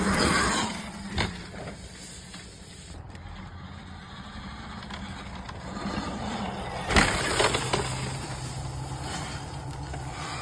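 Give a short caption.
Talaria electric dirt bike riding along a dirt trail.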